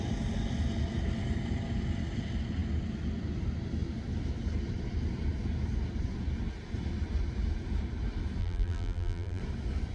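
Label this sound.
diesel locomotive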